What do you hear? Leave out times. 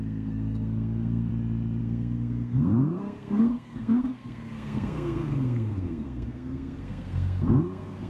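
Car engine starting with a quick rev and settling to a steady idle.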